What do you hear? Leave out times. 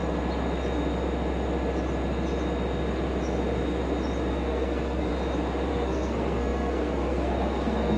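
Long Island Rail Road diesel train running steadily with a constant low engine drone.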